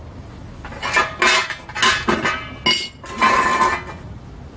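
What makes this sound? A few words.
metal tools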